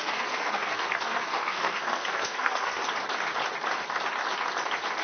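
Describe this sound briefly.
Audience applauding: steady, dense clapping from many people.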